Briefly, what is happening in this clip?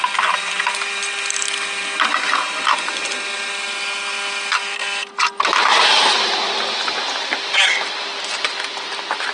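A parts-washer pump hums steadily while the engine's cylinder barrel is scrubbed in it, with a few light knocks.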